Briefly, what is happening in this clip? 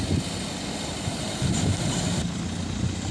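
Diesel engines of loaded sand dump trucks running on a dirt road, in short joined clips whose sound changes abruptly several times.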